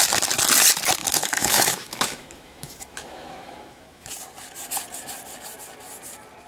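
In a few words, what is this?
card pack wrapper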